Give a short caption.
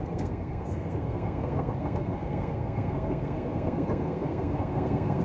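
Interior running noise of an SJ 3000 (X55) electric train travelling at speed: a steady, low rumble with occasional faint clicks, heard inside the passenger car.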